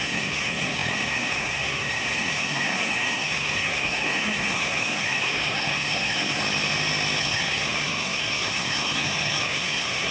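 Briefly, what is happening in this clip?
A Cessna 208B Grand Caravan's PT6A turboprop engine is started on ground power and runs with a steady high turbine whine over propeller noise.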